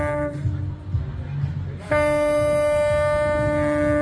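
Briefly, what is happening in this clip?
A vehicle horn sounds three long steady blasts with short gaps.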